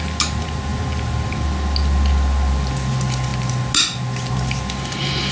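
A single sharp snip as hand snips cut through a thin copper-coated 0.8 mm TIG rod, with a couple of faint clicks earlier and a low steady hum underneath.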